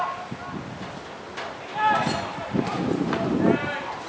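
Raised voices calling out across a football ground in two short bursts, about two seconds in and again near the end, with a couple of dull knocks between them.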